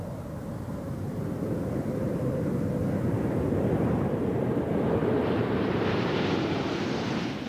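Rushing air noise of the unpowered Space Shuttle orbiter Endeavour gliding low over the runway just before touchdown, growing steadily louder and brighter, with a faint steady tone underneath. It cuts off abruptly near the end.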